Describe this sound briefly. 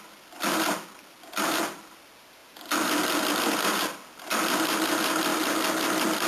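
Friden SW10 electro-mechanical calculator (c. 1952) with its motor-driven carriage shifting under the carriage control keys.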